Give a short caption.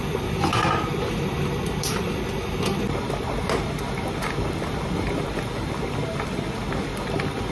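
Kitchen food-preparation sounds over a steady background hiss.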